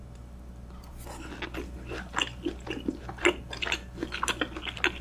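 Close-miked chewing of a bite of crispy-skinned roast pork belly dipped in spicy sauce. It starts about a second in as a quick run of crisp, irregular crunches and clicks.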